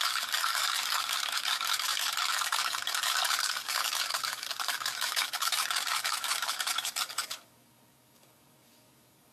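Small metal battery terminals rattling against each other and a plastic tub as it is swirled by hand in an alcohol rinse, a dense fast rattle that stops abruptly about seven and a half seconds in. The stirring cleans oily contamination off the terminals before chemical tinning.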